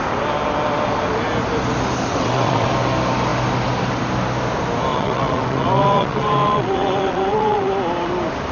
Невский пр., Санкт-Петербург, Россия - Nevsky Prospect
Nevsky Prospect, December 20, recorder - zoom f4, by M.Podnebesnova